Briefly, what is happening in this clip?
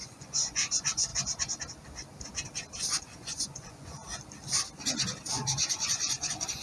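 A marker scribbling on paper, colouring in with runs of quick back-and-forth strokes and short pauses between them. Faint and scratchy.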